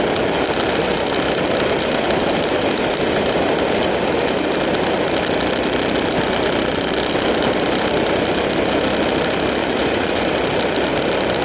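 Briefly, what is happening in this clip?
Motorcycle riding at steady highway speed: a constant engine drone mixed with wind rushing past the camera.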